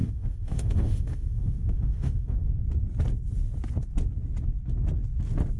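Wind buffeting with a steady low rumble, over which come repeated sharp clicks and metallic clinks as a backpacking gas stove burner and metal pot are handled and screwed onto a gas canister.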